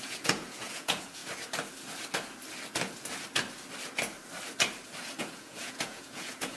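Hand-kneading a ball of yeast dough for pide on a floured worktop: soft, regular thuds as the dough is pressed and turned against the counter, about one every half second or so.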